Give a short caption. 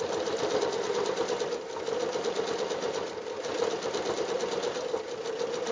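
Janome Horizon 7700 sewing machine stitching free-motion quilting, running in four spells with short stops between them; the long middle spell is a little quieter.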